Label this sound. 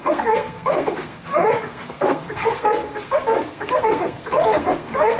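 puppies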